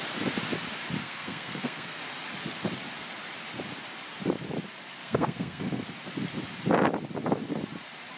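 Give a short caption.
Typhoon winds blowing hard.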